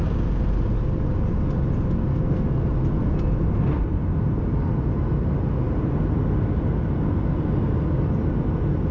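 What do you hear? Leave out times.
A passenger jet's engines and airflow heard from inside the cabin during the climb after takeoff: a loud, steady rush with a constant whine above it.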